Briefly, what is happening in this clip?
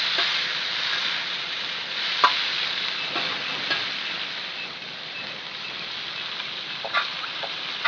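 Chopped tomatoes hitting a hot tawa with frying cumin seeds, setting off loud sizzling that starts suddenly and slowly dies down. Scattered sharp pops and crackles through it, thickest after the midpoint.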